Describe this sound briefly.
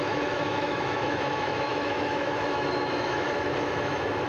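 Boeing 747-400 Large Cargo Freighter's four Pratt & Whitney PW4062 turbofan engines running at taxi power: a steady whine of several tones over a low hum. It gets slowly quieter as the aircraft turns and taxis away.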